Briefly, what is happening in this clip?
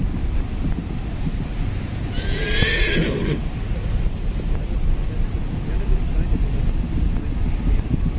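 Steady wind noise on the microphone.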